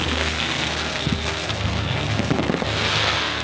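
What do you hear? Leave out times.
Fireworks crackling and popping.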